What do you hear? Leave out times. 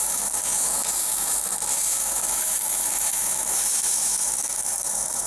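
Thick slices of pork belly sizzling steadily on a hot non-stick grill plate at about 190 °C, searing after being turned to the other side.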